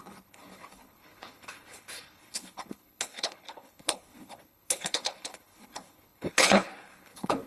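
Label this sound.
power tool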